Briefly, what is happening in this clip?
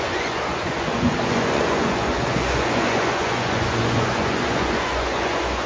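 Surf washing onto a sandy beach: a steady hiss of small breaking waves that swells gently in loudness, with wind buffeting the microphone in low rumbles.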